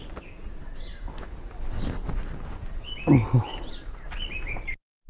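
Small birds chirping over a steady outdoor background, with a quick run of short falling chirps in the last couple of seconds. The sound drops out briefly just before the end.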